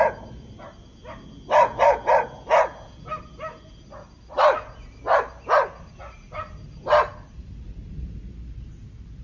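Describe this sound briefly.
Dog barking in bouts: quick runs of several barks at a time.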